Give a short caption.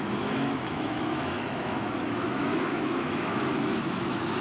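Several BriSCA F1 stock cars' V8 engines racing as a pack, loud throughout, their revs rising and falling as the cars lap the bends.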